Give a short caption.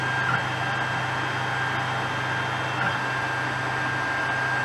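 Powered-up Ender 3 Pro 3D printer running steadily.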